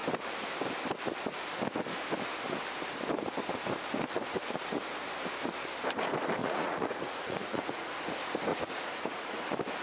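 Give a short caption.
Wind buffeting the camera's microphone on the open deck of a boat out on the water: a loud, unbroken rush that flutters constantly in short gusts.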